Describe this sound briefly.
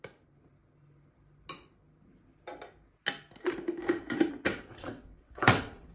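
Scattered knocks and clicks of hard objects being handled and set down.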